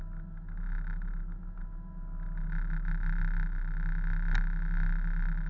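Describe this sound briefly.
A tug's engines and deck machinery run with a steady drone, under fluttering wind and sea noise on the microphone.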